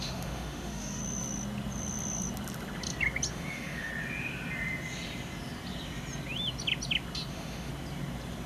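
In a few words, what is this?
sizzling butter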